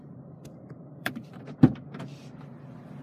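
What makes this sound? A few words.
thump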